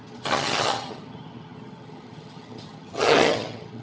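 Masking tape pulled off the roll in two short rasping strips along a truck's rocker panel, one near the start and one about three seconds in.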